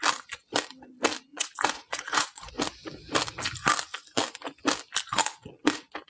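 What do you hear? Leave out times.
Close-miked biting and chewing of a thin frozen ice sheet coated in matcha powder, milk powder and sesame seeds: a fast, continuous run of sharp crunches.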